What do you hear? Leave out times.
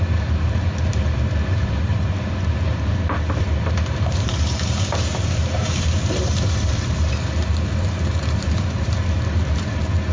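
Hot oil sizzling in a wok.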